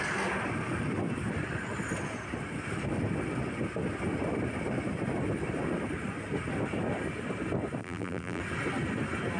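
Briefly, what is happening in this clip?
Road and wind rush from a moving vehicle on a highway.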